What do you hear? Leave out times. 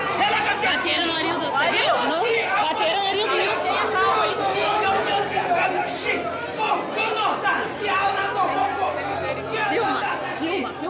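Many people in a church congregation shouting and talking over one another at once, echoing in a large hall: the uproar of a scuffle breaking out among the crowd.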